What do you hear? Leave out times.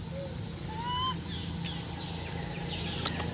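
Outdoor ambience of a steady high insect drone with birds calling over it.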